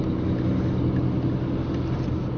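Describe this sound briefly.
Bus engine and road noise heard from inside the cabin, a steady low hum.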